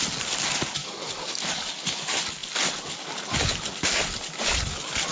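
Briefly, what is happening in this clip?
Footsteps crunching and rustling through dry leaf litter at a walking pace.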